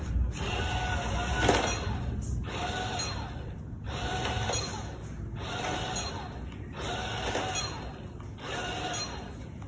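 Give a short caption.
iLife V55 Pro robot vacuum running, its motor and brushes making a steady whir.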